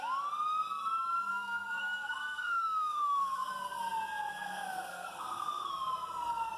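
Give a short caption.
Fire truck sirens wailing, two of them rising and falling in pitch out of step with each other, growing louder as they approach.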